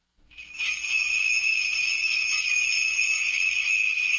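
Sleigh bells jingling steadily, coming in about half a second in after a brief silence.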